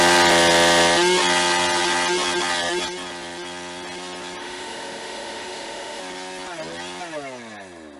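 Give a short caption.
Holzfforma 395XP two-stroke chainsaw running at full throttle while cutting through a large log.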